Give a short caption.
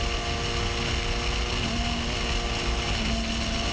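BMW S1000RR inline-four motorcycle engine at highway speed, heard under heavy wind noise on the microphone.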